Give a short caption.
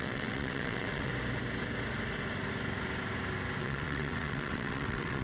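Rally car engines running steadily.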